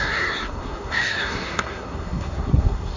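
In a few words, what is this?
bird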